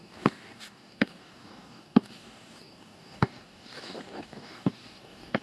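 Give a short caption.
Crickets chirping in a steady high drone.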